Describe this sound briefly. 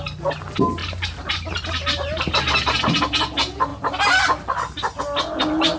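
A flock of brown laying hens clucking.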